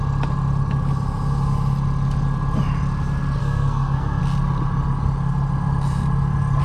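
Outboard motor running steadily at trolling speed, a constant even hum, with a few light clicks.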